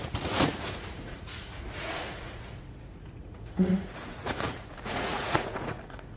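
Thin plastic carrier bag rustling and crinkling in irregular bursts as it is handled and opened, with a brief vocal sound about three and a half seconds in.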